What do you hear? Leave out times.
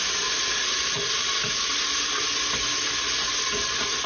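Melted butter sizzling in a hot stainless stockpot as a block of cream cheese melts into it. The hiss slowly dies down.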